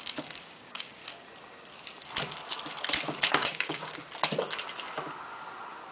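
Kitten batting at and scrambling after a feathered toy mouse on a springy wire over a tiled floor: irregular taps, scuffs and rattles, busiest in the middle.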